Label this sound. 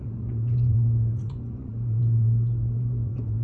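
hum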